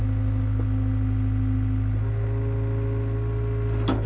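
Mini excavator's engine running steadily with a whine from the hydraulics as the boom and bucket are worked; the whine changes pitch about two seconds in. Near the end a few sharp knocks as the steel bucket clunks against the fieldstones.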